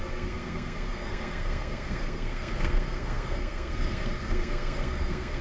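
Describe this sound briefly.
An ATV engine heard from the rider's seat while riding a snowy trail.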